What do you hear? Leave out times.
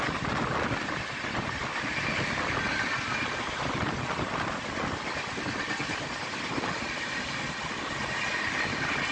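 Electric multiple unit (EMU) local train running at speed, heard from its open doorway. There is a steady rumble, with wheels clattering over the rail joints, and an express train runs alongside on the next track.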